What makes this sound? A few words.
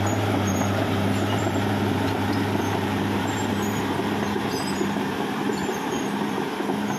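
bulldozer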